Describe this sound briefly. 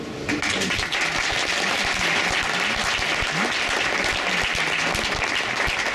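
Audience applause.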